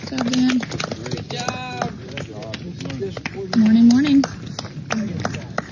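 Running footsteps crunching on a gravel path, with a series of short clicks, mixed with people's voices talking nearby, loudest about three and a half seconds in.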